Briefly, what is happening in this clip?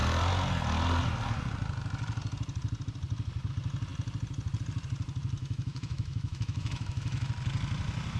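Twinshock trials motorcycle's single-cylinder engine running at low revs.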